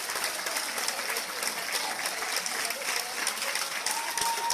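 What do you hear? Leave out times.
Audience applauding steadily.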